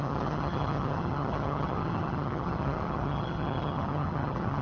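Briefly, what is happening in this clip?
Steady engine and road rumble of a moving vehicle in city traffic.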